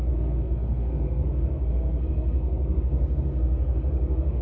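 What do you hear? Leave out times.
An Odakyu 60000-series MSE Romancecar electric train heard from inside the passenger cabin as it runs through a subway tunnel: a steady low rumble of wheels and running gear.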